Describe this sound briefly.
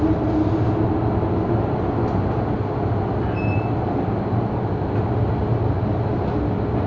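Interior running noise of a Hong Kong MTR M-Train (Metro-Cammell metro car) in motion.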